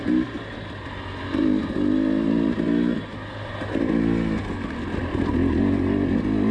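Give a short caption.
2021 Husqvarna TE300i two-stroke single-cylinder dirt bike engine running under the rider, revving up and dropping back over and over as the throttle is worked, with a few short lulls off the throttle.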